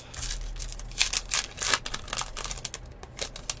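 Baseball card pack wrapper being torn open and crinkled by hand, with sharp crackling rips mostly in the first two seconds, then quieter rustling as the cards are drawn out.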